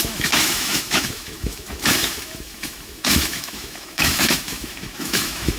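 Irregular sharp chopping strokes of blades cutting through bamboo and tall cane, about one a second, with leaves and stalks rustling as they fall.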